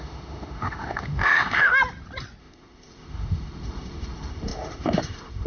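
Boston Terrier whining during play: a quick run of high, wavering cries about a second in, then one short, lower vocal sound near the end.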